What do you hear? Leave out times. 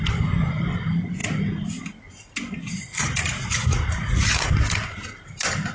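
Handling noise from a Nikkor-Q Auto 135mm f/2.8 manual-focus lens being turned in the hands: irregular sharp clicks and low rubbing of the metal barrel and rings as they are moved.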